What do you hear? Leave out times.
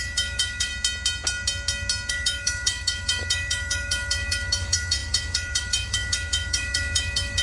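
Grade-crossing warning bell ringing in rapid, even strokes while the crossing lights flash.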